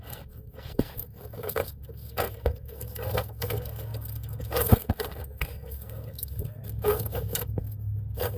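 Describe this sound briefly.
Irregular metallic clinks, knocks and scrapes of metal parts and hand tools being handled, over a steady low hum.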